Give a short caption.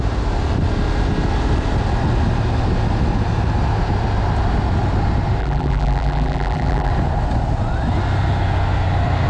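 Ducati Monster's V-twin engine running on the road, heard over heavy wind noise on the microphone.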